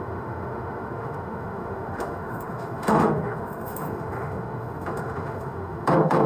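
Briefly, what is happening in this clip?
Sharp knocks on the sheet-metal casing of an LG outdoor air-conditioning unit as it is handled.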